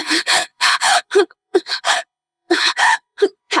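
A woman gasping and panting in short, hard breaths as she struggles against being held, ending in a cry of 'let me go' near the end.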